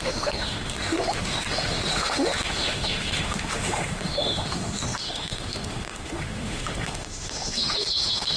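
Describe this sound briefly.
Campfire crackling with frequent sharp pops over the steady rush of river water.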